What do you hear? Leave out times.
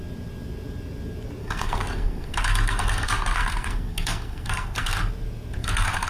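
Typing on a computer keyboard.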